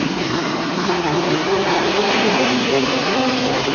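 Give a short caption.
Several IMCA Modified stock cars' V8 engines running together at race speed, overlapping, their pitch rising and falling as the cars accelerate and lift off.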